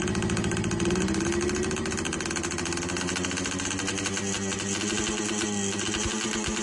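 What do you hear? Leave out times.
Yamaha 125ZR single-cylinder two-stroke engine through a barrel (expansion-chamber) exhaust.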